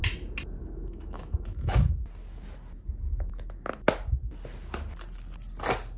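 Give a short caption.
Items being packed by hand into a woven tote bag: soft rustling of fabric pouches and bag lining, with scattered sharp taps and clicks as objects are set down and handled.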